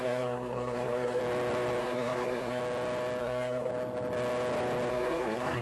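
Electric motor and five-blade propeller of an E-flite Spitfire Mk XIV 1.2m RC plane, heard from onboard, running with a steady whine. Its pitch holds level and then dips briefly near the end.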